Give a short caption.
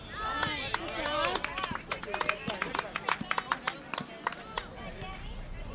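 High young voices shouting and cheering.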